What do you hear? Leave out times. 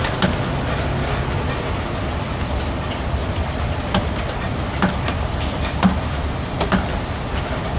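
Light rain dripping onto wet ribbed plastic roofing panels, scattered irregular taps over a steady low hum.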